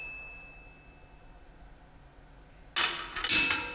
Sound effects > Objects / House appliances
Hitting metal object in basement 2
Hitting a random metal object in my apartment building's basement.
Metallic, Hit, Metal